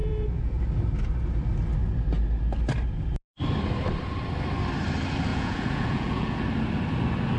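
Car on the move, heard from inside: steady engine and road rumble. A short break a little over two and a half seconds in, after which the road noise carries more hiss.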